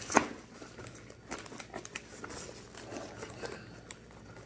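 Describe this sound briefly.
A cardboard box of Argo cornstarch squeezed and crushed in the hands.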